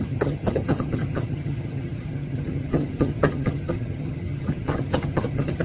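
Tarot cards being handled and shuffled: a run of small, irregular clicks and taps over a low, steady hum.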